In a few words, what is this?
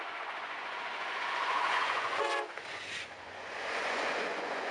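passenger train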